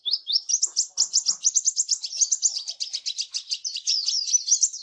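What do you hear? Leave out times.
Sunbird calling.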